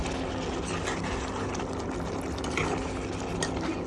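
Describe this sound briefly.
Metal spoon stirring a thick chicken and potato curry in a wok, over a steady sizzle of the simmering sauce. A few light clicks of the spoon against the pan are scattered through.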